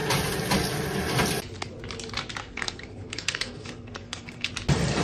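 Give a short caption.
Tap water running from a faucet into a stainless steel utility sink onto a mop head.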